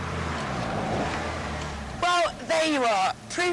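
Two turbocharged rally-bred cars racing on a track: an Audi Sport Quattro with a 2.1-litre five-cylinder and a Mitsubishi Lancer Evo 6 with a 2-litre four-cylinder, their engines running hard under load. Speech takes over about halfway through.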